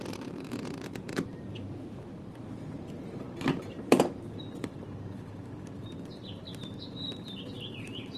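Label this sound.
bird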